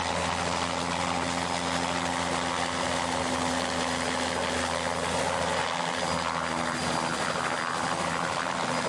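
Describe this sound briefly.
Bell 206 JetRanger III helicopter flying in close and low.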